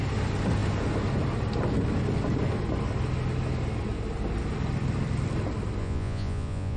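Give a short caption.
Shuttle bus engine running steadily at low speed as it pulls an enclosed cargo trailer, a constant low hum. A few sharp knocks break through.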